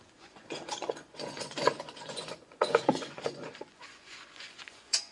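Hand tools being handled: a run of metallic clinks and rattles, with a sharp click near the end.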